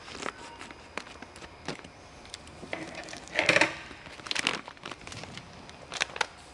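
Foil packet being cut open and handled, crinkling and rustling in irregular bursts, loudest about three seconds in.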